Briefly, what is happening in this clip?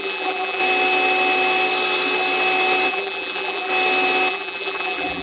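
Table saw and its dust extraction running steadily: an even whirring hum with a few high, steady whining tones and no change in load.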